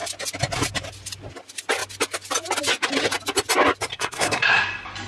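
Dishes and cutlery clinking and clattering in a rapid, irregular series of knocks.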